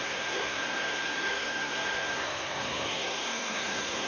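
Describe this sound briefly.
Leister Variant T1 automatic hot-air welder running: the steady rush of its hot-air blower with a thin, high, steady whine as it welds a tape onto a plastic membrane.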